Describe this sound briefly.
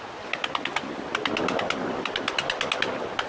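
Wooden mallet striking a carving chisel into the wood of a standing tree.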